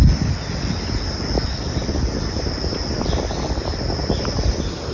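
Insects trilling steadily at a high pitch over a faint low outdoor rumble.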